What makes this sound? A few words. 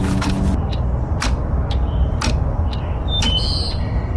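clock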